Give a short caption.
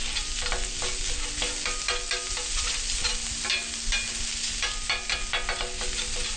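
Raw ground beef sizzling in oil on a hot Blackstone flat-top griddle as it is chopped apart and stirred, with frequent sharp clicks and scrapes against the steel cooktop over a continuous hiss.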